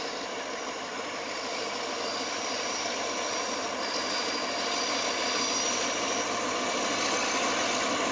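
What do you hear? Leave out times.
Two diesel locomotives pulling a passenger train, their engines running steadily.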